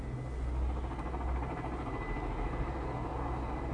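Steady low rumble inside a moving gondola cabin riding along its cable, with a faint steady high whine.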